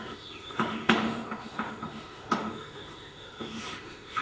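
Chalk writing on a chalkboard: irregular sharp taps as the chalk strikes the board, with faint scratching between strokes.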